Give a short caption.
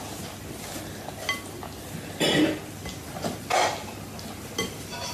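A spoon stirring thick brownie batter in a glass mixing bowl, with faint scrapes and light clinks against the glass.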